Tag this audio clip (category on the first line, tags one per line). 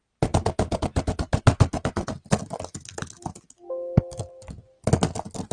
Sound effects > Objects / House appliances
keyboard
keyboard-smash
keyboardsmash
smash